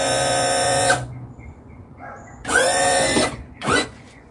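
Mercury outboard's power trim/tilt motor and pump running in two short bursts, about a second and then under a second, tilting the engine; the second burst starts with a rising whine as the motor spins up. A sharp knock follows near the end.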